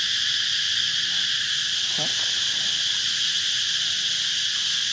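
Steady, unbroken forest insect chorus, a continuous high shrill buzz. A faint brief voice-like call is heard about two seconds in.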